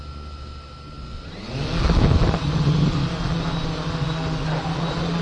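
Quadcopter drone's electric motors and propellers spinning at idle on the ground, then speeding up about one and a half seconds in as it lifts off, settling into a steady loud buzz.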